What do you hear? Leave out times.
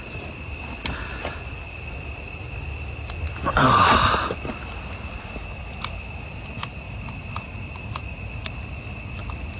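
Crickets trilling steadily at night.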